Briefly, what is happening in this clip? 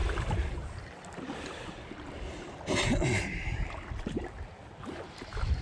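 Creek water rushing steadily, with gusts of wind buffeting the microphone.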